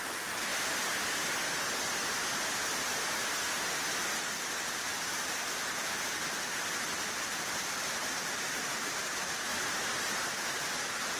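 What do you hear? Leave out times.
Marble-sized hail pelting a bare tin roof with its fiberglass insulation stripped out, a crazy loud, unbroken din.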